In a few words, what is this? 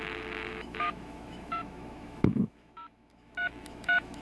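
cordless phone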